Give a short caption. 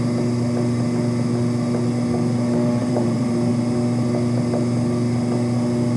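Electric pottery wheel's motor running at high speed with a steady hum, loaded by a lump of wet clay being centered.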